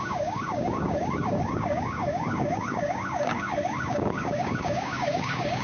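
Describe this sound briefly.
Vehicle siren on a fast yelp.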